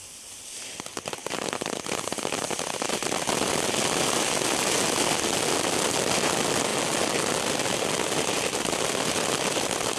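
Small F1 ground fountains from a Leslie 'Alien Class' fountain set, spraying sparks with a hiss and dense crackling. The crackle builds about a second in, stays loud, and dies away near the end.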